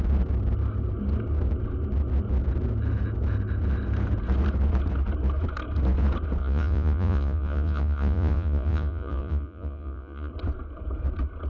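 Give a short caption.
Steady low rumble of wind and rolling noise on a bicycle-mounted camera during a ride, with frequent clicks and knocks from bumps.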